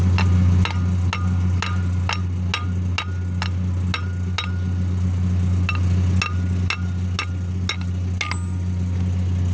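Hammer striking the steel die head of a hydraulic crimping tool, about two ringing metal blows a second: ten in a row, a short pause, then six more. A steady low hum from the hydraulic pump runs underneath.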